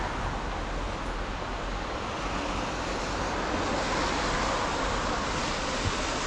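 Steady city street noise in the rain: an even hiss of rain and wet-road traffic over a low rumble, with one short tick near the end.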